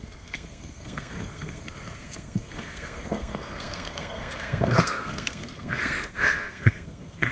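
A golf cart driving across grass, its sound growing louder from about the middle, with a few sharp knocks along the way.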